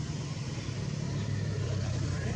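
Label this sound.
engine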